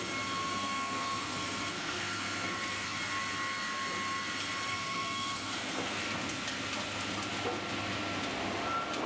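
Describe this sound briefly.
Automated circular sawmill line running: roller and chain conveyors and their drives make a steady mechanical rumble with a steady whine.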